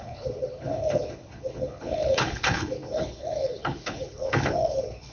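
Spotted dove cooing: a run of short, low coos, some falling in pitch, with a few sharp clicks in the middle and near the end.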